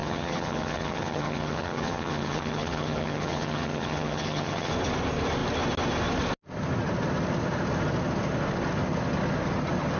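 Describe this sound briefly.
Deutz-Fahr Agrolux 80 tractor running steadily under load while a Shaktiman Tusker rotavator churns soil and banana stubble behind it, a dense mechanical rattle.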